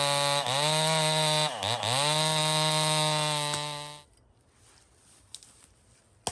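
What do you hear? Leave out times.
Two-stroke Homelite chainsaw running at high revs while cutting through a log.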